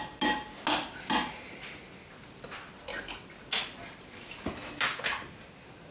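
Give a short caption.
Spoon clinking and scraping against a ceramic bowl while eating, in irregular clinks, some with a short ring.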